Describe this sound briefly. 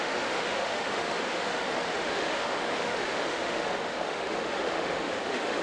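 Wright R-3350 eighteen-cylinder radial engines of a Lockheed L-1049 Super Constellation running steadily just after start, a loud dense engine noise that holds level throughout.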